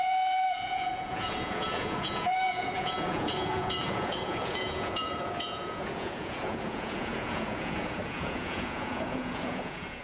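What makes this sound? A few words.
steam locomotive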